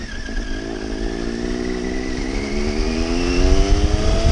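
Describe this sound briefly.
Triumph Street Triple 675R's 675 cc inline three-cylinder engine accelerating through several gears, revs climbing in about four rising pulls with a drop at each upshift.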